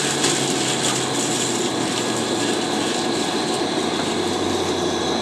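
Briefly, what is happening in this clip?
Metro train heard from inside the car, running through the tunnel and slowing into the station.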